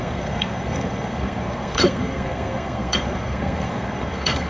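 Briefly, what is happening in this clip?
Salad utensils clinking against a glass mixing bowl as cucumber salad is tossed.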